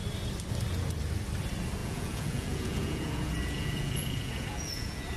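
Peanuts sizzling in a small pool of hot oil in an iron kadhai, a steady frying hiss over a continuous low rumble.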